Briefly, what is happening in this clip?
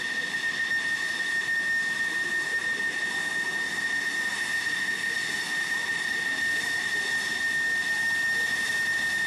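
Grumman F-14 Tomcat's twin jet engines at taxi power as the fighter taxis past: a steady, loud high-pitched whine over the rush of the exhaust.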